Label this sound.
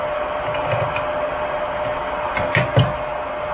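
control knob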